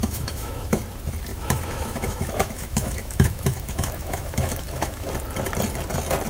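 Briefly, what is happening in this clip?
Eggs and oil being stirred into flour in a mixing bowl to make a soft dough: faint, irregular clicks and taps of the mixing utensil against the bowl.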